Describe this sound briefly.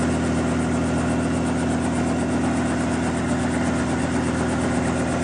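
Robinson R44 Astro helicopter's Lycoming O-540 six-cylinder piston engine running steadily, with the main rotor turning, on its first ground run after a 2,200-hour overhaul.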